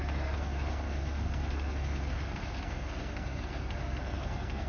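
Mechanical threshing machine running steadily while threshing black gram: a constant low hum under an even rushing noise of the drum and flying chaff.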